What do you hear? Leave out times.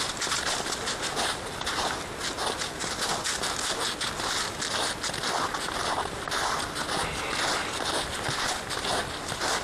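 A person's footsteps walking over thin snow, a steady run of short steps.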